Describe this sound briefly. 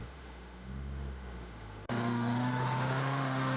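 Mitsubishi Pajero turbodiesel engine revving up and down as the 4x4 drives through deep mud.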